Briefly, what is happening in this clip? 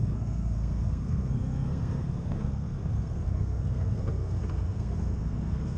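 CFMOTO UForce side-by-side running along a rough, rocky dirt trail: a steady low engine and drivetrain rumble whose pitch shifts a few times as the throttle changes.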